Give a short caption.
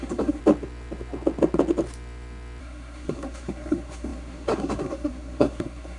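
Steel fountain-pen nib scratching and tapping on Bristol paper in quick runs of short strokes.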